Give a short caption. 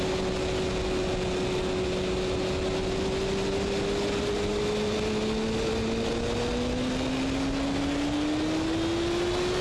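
2012 Kawasaki ZX-6R's 599 cc inline-four sport-bike engine on track under a steady rush of wind noise.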